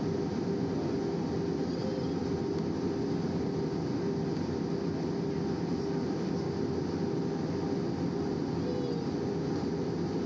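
Steady cabin noise of a jet airliner in flight, heard from a window seat over the wing: the engines' drone and rushing airflow, with a few steady low hum tones underneath.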